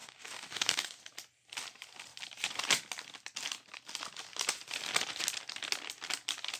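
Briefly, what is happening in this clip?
Sheet of Christmas wrapping paper rustling and crinkling in irregular bursts as it is handled and folded around a present, with brief pauses between handlings.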